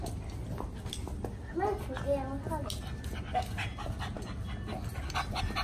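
A puppy panting, with a short wavering vocal sound about one and a half seconds in.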